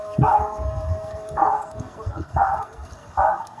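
Short animal calls repeating about once a second, moderately faint, with a faint steady tone under the first half.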